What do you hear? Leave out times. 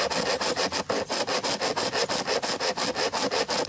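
Pocket chainsaw, a hand-pulled saw chain, drawn back and forth around a standing tree trunk: a steady rhythm of rasping strokes as the chain cuts into the wood.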